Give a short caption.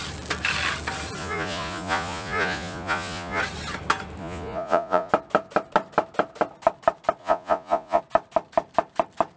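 Food sizzling on a flat iron griddle, with scraping and clatter of metal tools against the plate.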